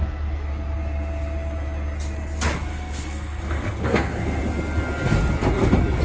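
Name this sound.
subway train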